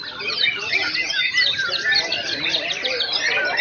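Many caged white-rumped shamas (murai batu) singing at once in a contest class: a dense, continuous tangle of overlapping whistles, trills and chirps.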